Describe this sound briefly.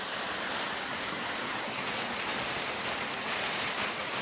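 Stream rushing over boulders in small waterfalls and rapids.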